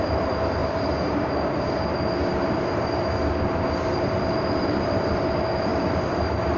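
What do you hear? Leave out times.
MTR M-Train electric multiple unit running through a tunnel at steady speed, heard from inside the passenger car: a continuous rumble of wheels and running gear with a steady whine held at one pitch throughout.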